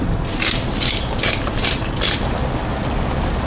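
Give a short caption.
Onion and ketchup sauce sizzling in a frying pan.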